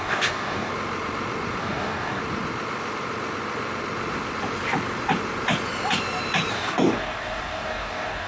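Hammer blows on timber framing: one knock, then a run of six blows about two to three a second, mostly growing louder, the last the loudest, with a faint metallic ring. A steady machinery hum runs underneath.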